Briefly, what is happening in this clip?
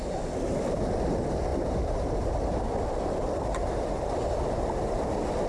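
Steady wind rumble on the microphone mixed with the wash of sea swell against a rock cliff.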